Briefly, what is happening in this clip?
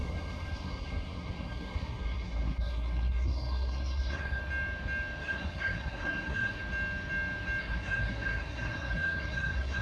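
Diesel freight locomotive's air horn sounding as it approaches.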